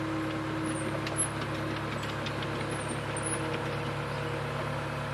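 Diesel engine of a Terex PT110F compact track loader running steadily as the machine moves slowly on its rubber tracks.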